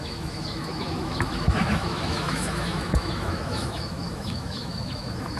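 Insects chirring steadily at a high pitch over a low background rumble, with a few sharp knocks about one and a half and three seconds in, the last the loudest.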